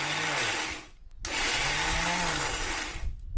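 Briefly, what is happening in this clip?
Electric mixer grinder with a steel jar, run in five short pulses, its motor spinning up and winding down each time: soaked rice and urad dal being ground into a coarse batter.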